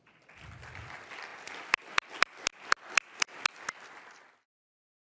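Audience applauding, with a run of sharp, loud claps about four a second standing out over the rest. The applause cuts off suddenly about a second before the end.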